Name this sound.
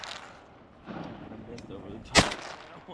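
shotgun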